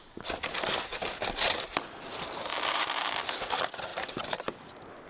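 Fireworks crackling with many quick sharp pops, and hissing swells in the middle and again near the end.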